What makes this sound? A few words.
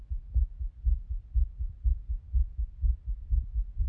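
heartbeat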